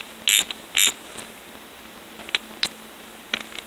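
Shop rag rubbing over a Craftsman half-inch-drive ratchet: three quick wiping strokes about half a second apart in the first second. Then a few faint ticks and one sharp click a little before three seconds in.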